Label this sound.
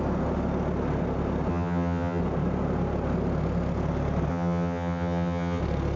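tractor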